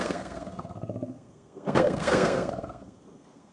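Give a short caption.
Male lion roaring close up.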